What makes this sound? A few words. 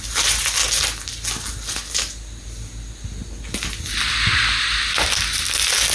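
cat toy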